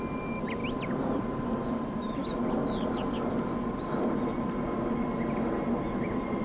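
Small birds chirping in short, quick falling notes, in a cluster about half a second in and another around two and a half seconds in. Underneath is a faint steady low rumble and a thin steady tone.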